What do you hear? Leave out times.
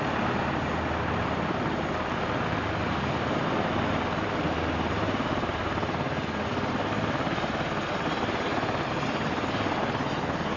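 Loud, steady aircraft noise with a strong low rumble that barely changes in level.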